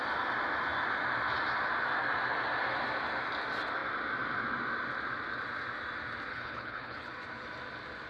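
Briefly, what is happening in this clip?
An O-gauge model passenger train, led by two GG1 electric locomotives, running past on three-rail track with a steady rolling rumble of wheels and motors.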